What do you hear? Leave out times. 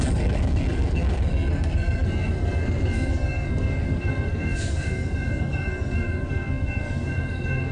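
VIA Rail passenger train, led by a P42 diesel locomotive, rolling past close by.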